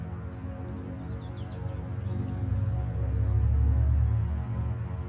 Bonaforth Grabeland, Deutschland - Inside water pipe
The microphone is placed at 3 meters depth inside the pipe of a well with suction hand pump.
Recorded with a DIY microphone based on EM172 capsule and SD702.
Hann. Münden, Germany